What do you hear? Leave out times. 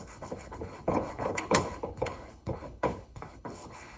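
Hands rubbing and smoothing wood-grain contact paper flat onto a tree collar.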